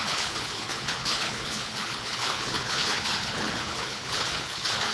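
Steady rain pattering, a dense, even crackle of drops.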